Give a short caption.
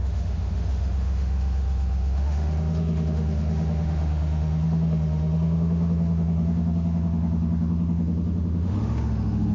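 Jeep CJ Renegade's engine running under load as it crawls up a steep, rutted dirt slope.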